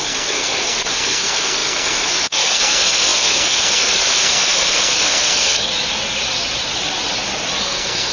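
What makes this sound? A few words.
waterfall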